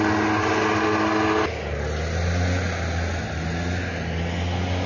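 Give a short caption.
Backpack leaf blower's small engine running.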